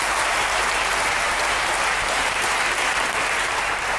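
Large seated audience applauding, a dense, steady patter of many hands clapping that eases off slightly near the end.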